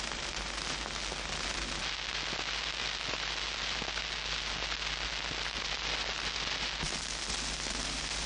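Surface noise of a worn shellac 78 rpm record in a silent stretch of groove between recordings: steady hiss and crackle with scattered clicks, one sharper click about six and a half seconds in, over a low steady hum.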